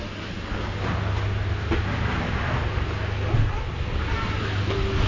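Background chatter of people over a steady low hum and general outdoor noise.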